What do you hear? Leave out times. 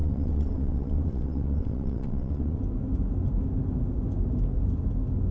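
Car driving, heard from inside the cabin.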